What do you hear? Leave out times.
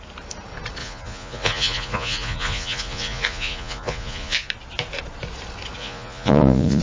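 Plastic parts of an angle grinder's clamshell housing clicking and tapping as they are handled and fitted together.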